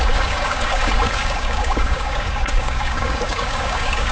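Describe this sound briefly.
Shallow mountain river at low winter flow gurgling over and under its ice.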